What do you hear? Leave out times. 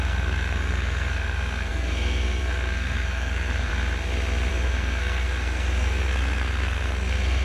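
Paramotor engine and propeller running steadily in flight.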